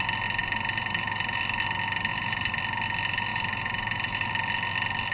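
Small electric vacuum pump running steadily, with a steady hum and whine, while its suction hose to the leaking discharge tube is pinched by hand to throttle the vacuum.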